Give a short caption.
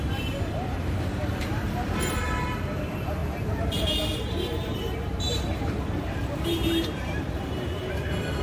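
Busy road traffic with a steady rumble and vehicle horns tooting several times, short blasts scattered through, over people talking in the crowd.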